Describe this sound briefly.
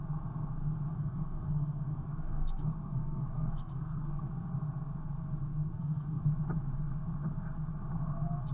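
Steady car engine and road drone heard from inside the cabin of a car driving on a snowy road, with a few faint ticks.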